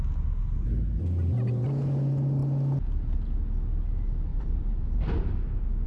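A steady low rumble of traffic and road noise. About a second in, a car engine's note steps up in pitch for under two seconds, and a short swish comes near the end.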